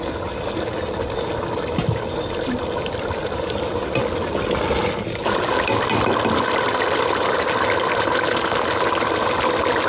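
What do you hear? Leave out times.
Minced-meat and potato curry bubbling at a steady simmer in a steel pot.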